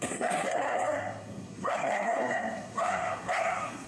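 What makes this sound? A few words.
dog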